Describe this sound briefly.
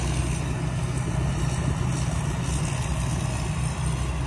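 Rice combine harvester running steadily while it cuts and threshes rice.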